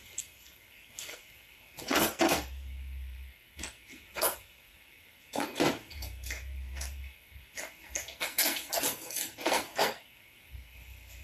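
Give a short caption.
Irregular metallic clicks and knocks of a gear wrench and hand tools on intake manifold bolts.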